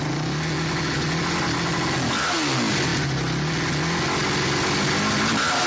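Yamaha YFZ450 sport ATV's single-cylinder four-stroke engine running steadily, its pitch dipping briefly twice, about three seconds apart.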